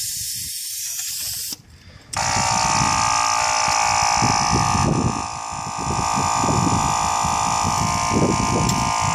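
Air hisses out of the Shotgun Shocks air suspension for about a second and a half as it lets down. After a short pause the on-board air compressor starts, about two seconds in, and runs with a steady high whine, pumping the shocks back up.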